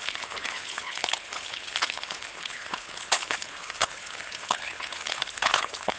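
Close-up mouth sounds of someone eating a piece of cooked fish by hand: scattered short wet clicks and smacks of chewing, with one longer, louder rasping sound shortly before the end.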